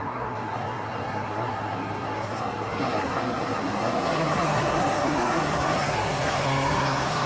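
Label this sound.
road traffic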